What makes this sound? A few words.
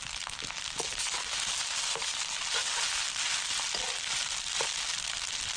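sizzle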